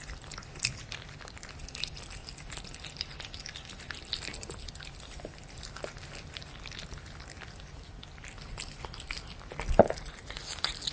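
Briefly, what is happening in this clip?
A cat chewing and crunching dry kibble from a plastic bowl.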